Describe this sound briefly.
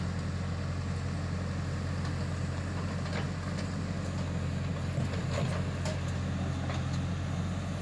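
Diesel engines of a Mahindra 575 DI tractor and a JCB 3DX backhoe loader running steadily.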